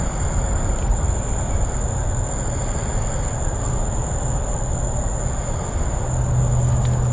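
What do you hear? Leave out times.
A steady, high-pitched insect drone over a constant low rumble.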